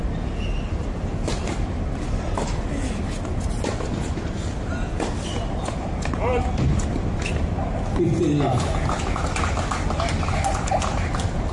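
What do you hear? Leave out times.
Tennis ball struck by rackets during points on an outdoor hard court.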